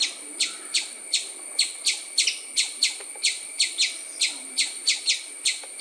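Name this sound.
bird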